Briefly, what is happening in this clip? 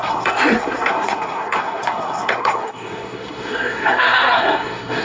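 Table-tennis rally.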